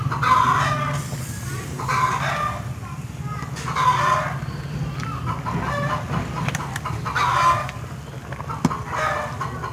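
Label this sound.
chicken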